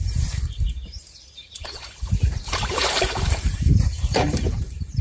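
Hooked carp swirling and splashing at the surface of a pond while a landing net is pushed out to it, with a sharp knock about four seconds in and low rumbling on the microphone.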